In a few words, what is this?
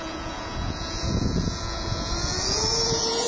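propeller motor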